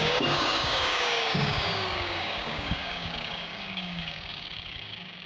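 Angle grinder finishing a cut through steel angle iron, its whine rising briefly and then falling slowly as it is switched off and spins down, fading out. Two short knocks come about a half and one and a half seconds in.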